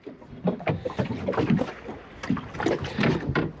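Irregular light knocks and clatter aboard a small boat sitting on calm water, several a second with no engine running.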